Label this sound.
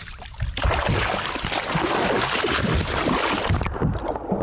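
splashing fish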